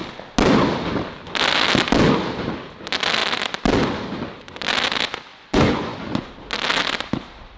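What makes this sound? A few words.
firework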